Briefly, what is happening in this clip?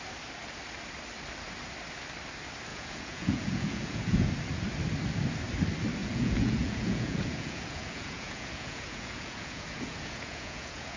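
Steady rain falling on foliage and the path.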